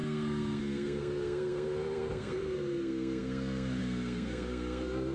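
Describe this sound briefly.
Ducati Panigale V4 superbike engine at full race pace on track. Revs climb hard through the gears and drop sharply several times on braking and downshifts.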